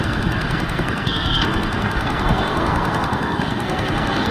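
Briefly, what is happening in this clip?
Motorcycle engine idling at a standstill, a steady rapid exhaust putter.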